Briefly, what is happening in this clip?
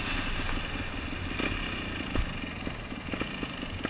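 Trials motorcycle engine running under the rider as the bike rolls down a gravel track.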